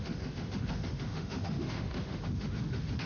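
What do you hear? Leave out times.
Steam locomotive K160, a Victorian Railways K-class, running along the line with a steady rush of exhaust and wheel noise.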